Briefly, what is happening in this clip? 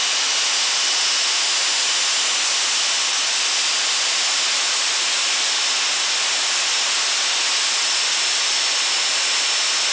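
Rolls-Royce Marine Spey gas turbine running steadily on its test stand after overhaul: a loud, even rush with several high, steady whines laid over it.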